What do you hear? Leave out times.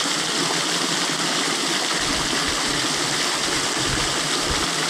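Running water of a small stream and waterfall over rock: a steady rush.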